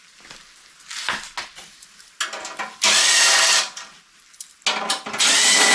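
Ridgid cordless drill-driver running in two bursts of about a second each, a whining motor turning bolts out of a steel bumper. A light clack comes between the bursts.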